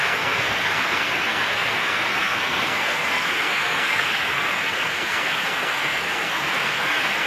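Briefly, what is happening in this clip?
Heavy rain pouring steadily onto flooded pavement, with a stream of roof runoff splashing into the standing water.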